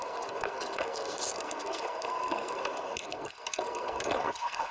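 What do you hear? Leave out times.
Steel bolts being run in and tightened on a brake caliper mounting bracket with a socket wrench.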